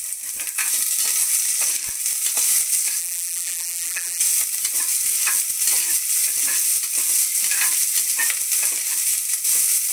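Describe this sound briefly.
Diced potatoes, peanuts, onion and curry leaves sizzling in hot oil in a pressure cooker, stirred with a perforated metal spatula that repeatedly scrapes and taps against the bottom of the pot.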